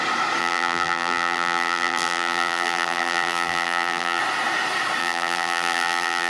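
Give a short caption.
Steady hiss of steam escaping from the 1888 LNWR 'Coal Tank' 0-6-2T steam locomotive as it stands in steam, unbroken and even throughout.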